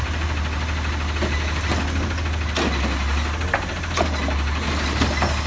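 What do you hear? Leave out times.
CNG-powered Autocar automated side-loader garbage truck running, with a steady low engine hum under repeated clanks and clatters from its lifting arm and carts being emptied into the hopper.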